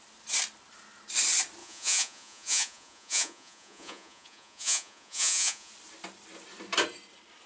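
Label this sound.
spray paint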